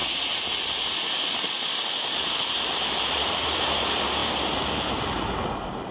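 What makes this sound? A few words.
firework fountain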